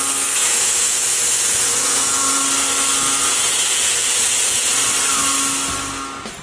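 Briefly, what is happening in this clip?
Tormach 1100M CNC mill cutting an aluminium plate: the spindle and end mill run under a steady hiss.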